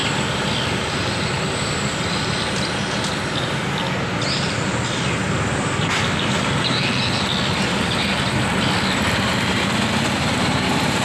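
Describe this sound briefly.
Street traffic passing close by, with a steady low engine hum underneath.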